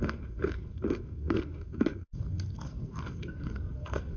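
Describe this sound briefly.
Close-miked crunching and chewing of a hard white chunk of edible chalk, a dense run of crisp cracks and grinding bites. A few very brief silent gaps break it.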